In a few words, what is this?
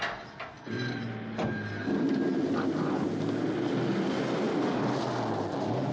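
car engine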